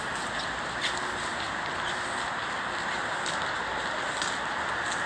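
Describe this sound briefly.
Steady outdoor rushing noise with no clear single source.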